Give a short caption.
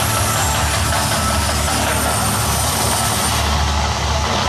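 The Mirage volcano show erupting: a loud, steady, deep rumbling roar as the gas fire effects burn.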